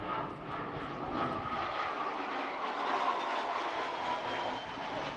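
Aircraft engine droning steadily, its pitch falling slowly.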